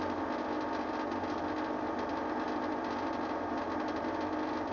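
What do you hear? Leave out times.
Stick welder running with its cooling fan making a loud, steady racket; mud dauber nests built onto the fan inside it cause the noise.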